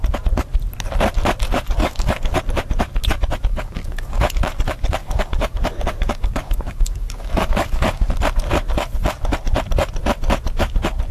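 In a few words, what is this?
chewing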